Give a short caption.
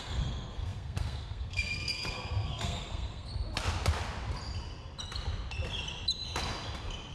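Badminton rally.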